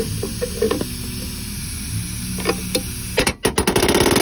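Pneumatic mini palm nailer driving a 10d nail through a steel L90 shear transfer tie into a wooden top plate. A few light knocks and clicks as the nail is set, then, about three and a half seconds in, a rapid loud hammering of many blows a second that stops suddenly near the end.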